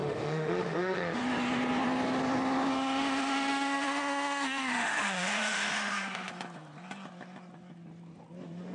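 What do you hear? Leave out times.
Rally car engines revving hard in turn, their pitch swinging up and down with throttle and gear changes.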